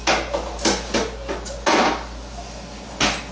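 Kitchen cabinets being opened and shut: about six short knocks and bumps, the loudest about one and a half seconds in.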